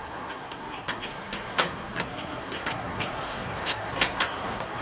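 A motor vehicle's engine running steadily nearby, with scattered short ticks over it and a brief noisy burst near the end, the loudest moment.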